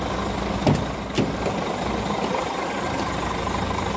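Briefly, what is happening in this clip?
Scania R410's six-cylinder diesel engine idling steadily.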